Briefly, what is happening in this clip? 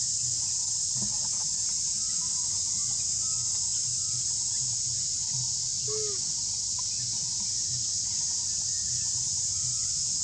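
Steady, high-pitched insect chorus running throughout.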